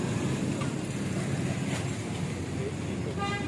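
Steady roadside traffic rumble, with a short horn toot from a passing vehicle near the end.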